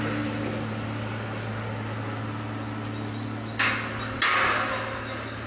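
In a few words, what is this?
gate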